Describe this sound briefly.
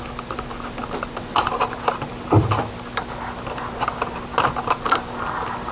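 Scattered light clicks and taps of plastic spring-loaded test hook clips being moved onto a transistor's leads and a transistor tester being handled, with a few sharper clicks among them.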